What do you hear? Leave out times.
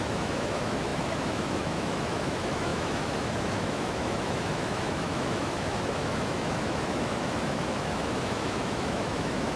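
The Niagara River rapids rush in a loud, steady wash of water noise.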